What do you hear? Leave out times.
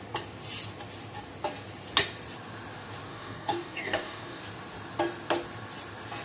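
Stirring greens and spices in a non-stick pot with a wooden spatula: irregular knocks and scrapes against the pot over a low sizzle of frying.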